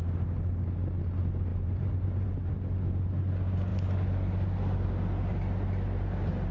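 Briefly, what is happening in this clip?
Vintage AMC box fan running: a steady low motor hum under the rush of air from the spinning blades.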